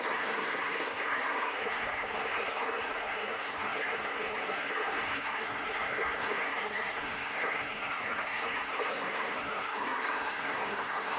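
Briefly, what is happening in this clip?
Steel hammer mill, belt-driven by an electric motor, running steadily while grinding grain into meal: a constant hum under a dense mechanical rattle.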